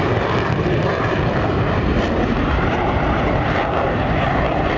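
Blue Angels F/A-18 jet flying overhead, its jet engines producing a loud, steady rush of noise.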